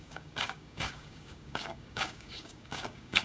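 A deck of tarot cards being shuffled by hand: short, irregular card clicks and slaps, about two a second.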